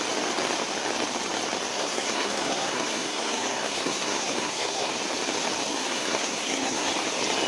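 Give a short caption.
Heavy rain pouring steadily on a wet road: an even, dense hiss with no let-up.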